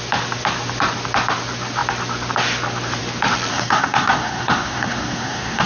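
Marker pen writing on a whiteboard: an irregular run of short, sharp taps and scratches, a few a second, as the letters go down, over a faint steady low hum.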